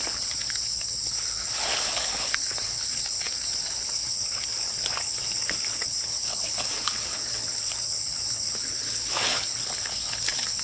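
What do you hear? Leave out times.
A steady, high-pitched insect chorus drones without a break, with scattered light rustles and clicks from banana leaves and dried fish being handled.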